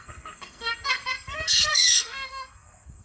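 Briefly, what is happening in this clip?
Pet parrots calling: a run of short pitched calls.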